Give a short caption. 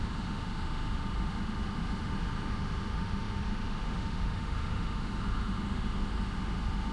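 Double-deck electric train standing at the platform, its onboard equipment giving a steady hum with several high, steady whining tones.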